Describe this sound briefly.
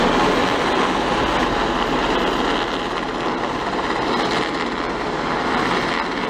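A US Coast Guard MH-60 Jayhawk helicopter hovering close overhead. Its rotor and turbines make a loud, steady drone.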